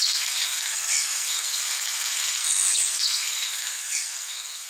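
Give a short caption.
Forest ambience.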